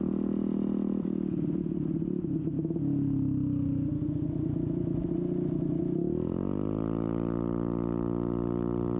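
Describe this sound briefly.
Honda MetRuck scooter's small engine running under way.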